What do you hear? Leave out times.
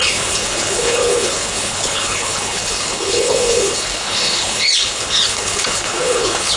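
Birds calling outdoors.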